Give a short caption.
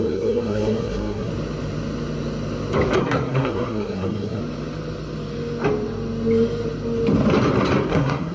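SANY hydraulic excavator working under load while uprooting a stump: a steady diesel drone with the hydraulic pump whining in spells.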